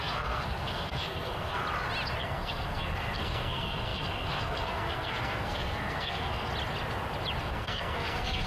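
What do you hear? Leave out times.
Outdoor background sound: a steady low rumble with many short bird calls over it, crows cawing among them.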